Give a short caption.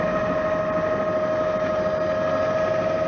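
Helicopter turbine engine running with a steady high whine over even rotor and airflow noise, heard from inside the passenger cabin.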